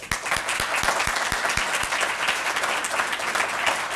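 Audience applauding, with one person clapping close to the microphone: sharp, loud claps about four a second through the first two seconds, then the general applause carries on.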